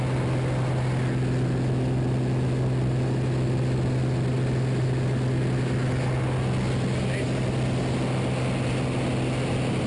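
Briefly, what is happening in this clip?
Single-engine light aircraft's piston engine and propeller droning steadily at one pitch, heard from inside the cabin.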